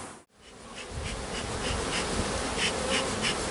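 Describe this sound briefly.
Honeybees buzzing around a hive.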